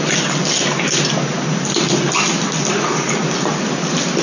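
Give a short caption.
Wet mouth sounds of a person eating spicy instant noodles with chopsticks: chewing and slurping, with short sharp clicks.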